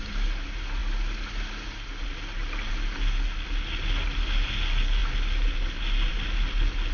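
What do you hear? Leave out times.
Strong wind buffeting a GoPro's microphone on a sailboat under way, a steady low rumble, with water rushing and splashing along the hull.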